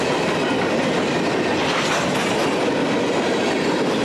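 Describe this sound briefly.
Freight cars of a long mixed train rolling past close by: a steady, loud rumble of steel wheels on the rails that does not change, with a few faint clacks scattered through it.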